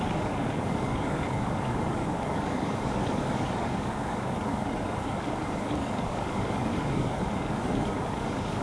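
Steady low rumble of wind on the microphone, over the faint, steady high whine of a small electric RC plane motor while the model taxis.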